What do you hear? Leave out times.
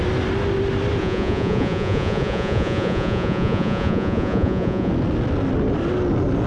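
305 sprint car's V8 engine under racing load, heard from a camera mounted on the car: the engine note rises and falls several times as the car drives the straights and lifts for the turns, over a constant rumble of wind and track noise.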